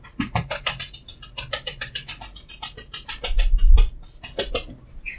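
A one-inch brush loaded with dark oil paint is tapped over and over against wet canvas, stamping in bushes. The taps are quick and dry, several a second, and they stop shortly before the end. A low thump comes about three and a half seconds in.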